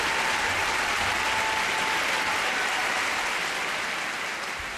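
Concert-hall audience applauding steadily, slowly growing quieter.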